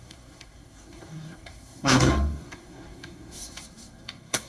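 Ansonia pendulum wall clock ticking faintly, with a loud knock about two seconds in that leaves a low ringing tone fading away, and a sharp click near the end.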